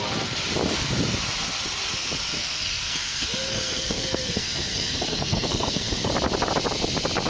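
Zipline trolley running along the steel cable with a steady hiss. Wind buffets the microphone over the last few seconds.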